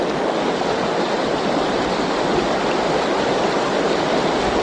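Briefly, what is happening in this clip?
Steady rush of shallow river rapids.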